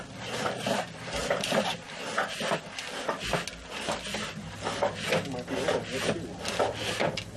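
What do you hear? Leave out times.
Sewer inspection camera's push cable being fed quickly down a cast iron drain line, with irregular scraping and rubbing broken by short knocks.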